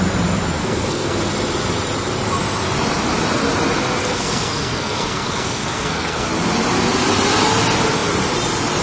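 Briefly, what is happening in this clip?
Steady road traffic noise heard from a motorcycle moving slowly through dense city traffic.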